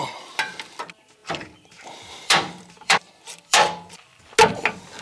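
Sharp metallic clunks under a Ford F-150's rear end as the driveline is worked back and forth by hand to check for play: about six knocks, roughly one a second, each ringing briefly.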